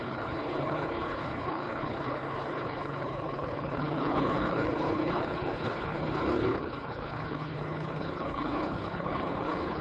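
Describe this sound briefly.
Engine of an off-road vehicle running under way on a trail, its pitch rising and falling as the throttle changes.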